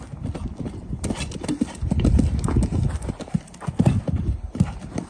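Horse's hooves cantering on a sandy arena surface: dull hoofbeats in a quick, uneven run, loudest as the horse passes close, about two to five seconds in.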